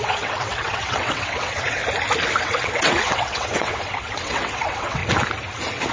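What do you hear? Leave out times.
Shallow forest stream trickling steadily, with footsteps on the leafy dirt trail and a few sharp clicks.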